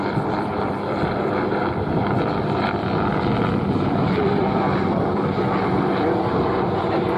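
Breda Nardi NH500 light military helicopter (a licence-built Hughes 500) in flight, its turboshaft engine and rotors running steadily with a constant low hum.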